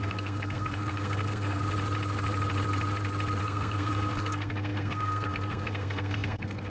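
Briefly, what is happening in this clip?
Metal lathe running steadily with its chuck spinning, while a hole is machined through clamped connecting-rod brasses.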